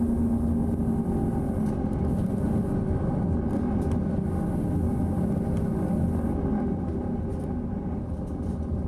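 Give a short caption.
Diesel coach at highway speed heard from inside the cabin: a steady engine drone over tyre and road rumble.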